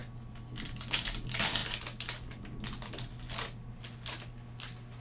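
Crinkling and rustling of foil trading card pack wrappers as packs are handled and opened, in a string of short, irregular bursts, the busiest about one to one and a half seconds in.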